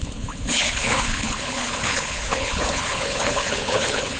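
Water poured from a plastic bucket into a large metal cooking pot: a steady gushing splash into the water already in the pot, starting just under a second in.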